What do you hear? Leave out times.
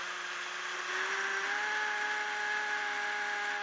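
Multiplex EasyStar RC plane's electric motor and propeller whining steadily, recorded aboard the plane.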